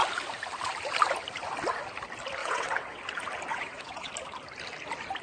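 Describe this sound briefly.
Ocean surf washing against the shore, swelling and easing in waves.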